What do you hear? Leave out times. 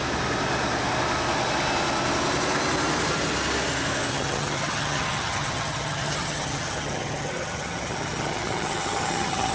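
Articulated lorries driving past close by one after another, their diesel engines running under load over tyre noise on the road.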